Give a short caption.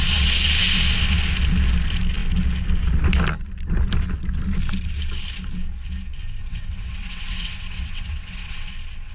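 A car driving fast on a snow-covered road, heard from a camera on its roof: a steady rush of wind and road noise over a low rumble.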